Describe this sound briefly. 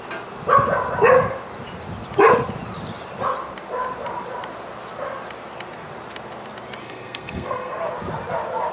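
Dog barking in scattered bouts.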